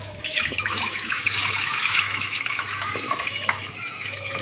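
Jaggery syrup poured from a steel pot through a plastic strainer into a steel bowl: a faint, steady trickling and splashing that thins out near the end, with a few light clicks.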